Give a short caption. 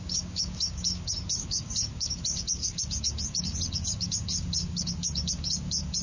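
White-rumped munia nestlings begging for food at the nest.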